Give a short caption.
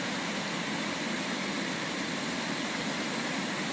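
Steady rushing of a shallow, rocky river flowing over stones.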